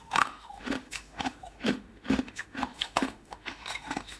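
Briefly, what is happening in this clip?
Ice cubes dusted with matcha powder being bitten and chewed, a long run of sharp, rapid crunches with only brief pauses.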